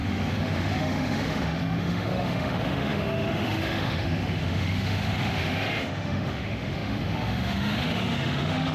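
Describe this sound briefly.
Several dirt-track race cars running laps together, their engines rising and falling in pitch as they accelerate down the straights and lift for the turns.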